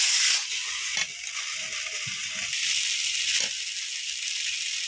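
Taro greens and prawns frying in a wok, a steady sizzle that drops quieter about half a second in, while a metal spatula stirs them and knocks against the pan a few times.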